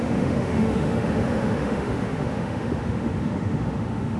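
Ocean surf breaking and washing up a beach: a steady wash of noise that swells a little about half a second in.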